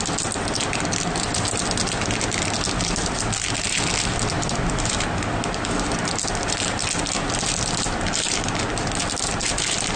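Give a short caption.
Shiny plastic candy wrappers crinkling as individually wrapped sweets are picked up and handled.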